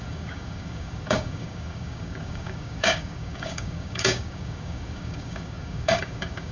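Five sharp clicks, a second or two apart and unevenly spaced, from the Obel Junior coffee grinder's doser housing as it is gripped and turned by hand, over a low steady hum.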